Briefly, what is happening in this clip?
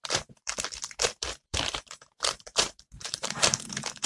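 Clear plastic packaging crinkling in quick, irregular crackles as hands squeeze and release a handmade paper squishy inside the bag, over and over.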